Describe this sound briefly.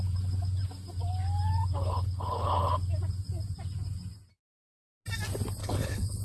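Hens clucking with short pitched calls around a chicken coop, over a steady high insect hum, broken by two brief silences.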